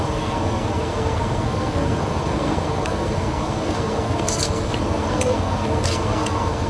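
Eating utensils clicking a few times against a dish over a steady background hum. The clicks come in the second half.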